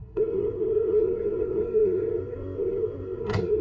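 Telephone dial tone: a steady two-note hum, the 350 and 440 Hz pair of a North American line. It comes in about half a second in and cuts off near the end, with a couple of sharp clicks as it stops.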